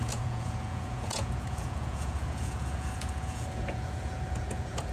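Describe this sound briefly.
A steady low mechanical hum runs underneath.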